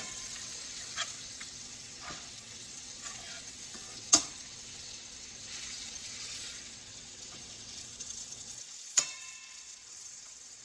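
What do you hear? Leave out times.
Butter sizzling in a nonstick electric skillet, with scattered clicks and scrapes of a knife blade moving it around the pan.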